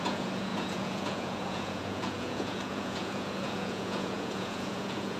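Instant-noodle packing line running: a steady machine hum with light, regular clicks about twice a second.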